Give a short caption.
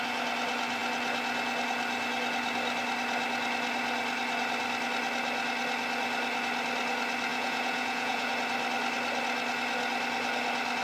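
Governor test rig running steadily, driving a Woodward EG3P electro-hydraulic actuator at about 550 rpm: an even machine hum with a steady whine.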